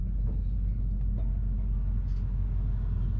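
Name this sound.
van engine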